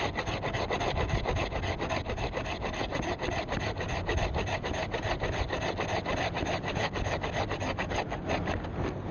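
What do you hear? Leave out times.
Coghlan's Sierra folding pull-cut saw sawing through a log in quick, even back-and-forth strokes.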